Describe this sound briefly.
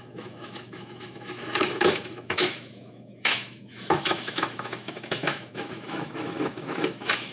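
Screwdriver working the case screws out of a Philips N4308 reel-to-reel tape recorder: scattered metallic clicks and taps.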